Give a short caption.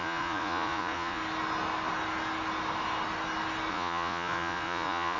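Electric heat gun blowing hot air steadily, a rush of air over a low motor hum, as it dries freshly brushed plastic primer on a car's paint repair.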